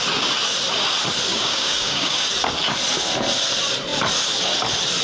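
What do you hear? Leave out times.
Two-man hand saw pulled back and forth through a large wooden log, giving a steady, loud rasp, with a few sharp knocks along the way.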